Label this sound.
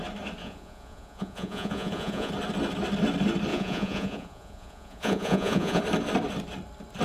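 wood lathe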